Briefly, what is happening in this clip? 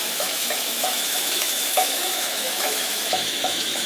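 Chopped capsicum sizzling in hot refined white oil in a kadai.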